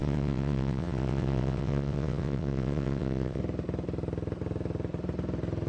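Tuned, carbureted single-cylinder motorcycle engine, just started, running steadily and loudly at idle without revving.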